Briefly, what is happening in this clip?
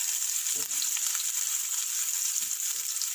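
Chopped onion sizzling in hot oil in a nonstick kadhai, stirred with a wooden spatula: a steady frying hiss with soft scattered scrapes and taps of the spatula on the pan.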